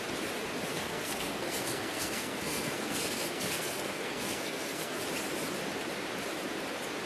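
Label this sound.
stream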